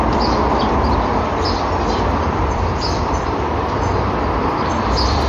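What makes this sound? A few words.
ambience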